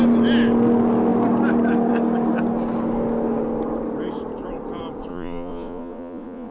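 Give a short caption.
Nissan GT-R racing past at very high speed.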